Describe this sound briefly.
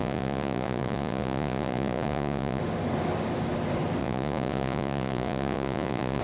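Scania P410 truck heard from inside the cab while driving: a steady engine drone with a constant whine over tyre and road noise, holding one pitch without revving up or down.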